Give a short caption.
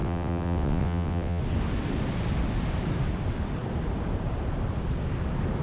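Pacific Ocean waves crashing against rocks.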